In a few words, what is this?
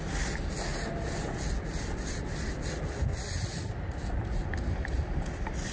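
fiberglass roller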